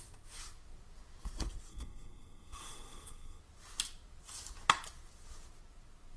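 Trading card in a soft plastic penny sleeve being slid into a rigid plastic top loader: faint plastic rustling and scraping with scattered clicks, the sharpest click about three-quarters of the way through.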